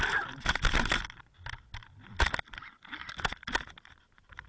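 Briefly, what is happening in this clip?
A pike striking a dead-bait rig underwater, heard through an underwater camera: a rushing water noise builds.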